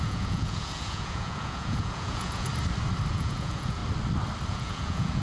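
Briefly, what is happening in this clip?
Steady engine and road noise from a vehicle driving through city traffic: a dense low rumble that runs on without a break.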